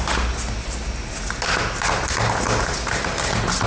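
A deck of oracle cards being shuffled by hand: a faint run of irregular card flicks and slaps, sparse at first and busier from about halfway through.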